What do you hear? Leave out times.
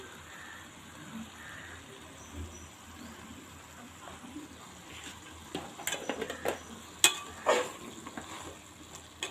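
Metal slotted spoon stirring and scraping masala-coated tripe around an aluminium pot, with scattered clanks against the pot's sides over a low sizzle of the frying.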